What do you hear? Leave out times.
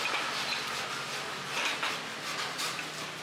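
Hinged metal egg-cake mold plates clanking and clicking as they are turned and flipped by their handles.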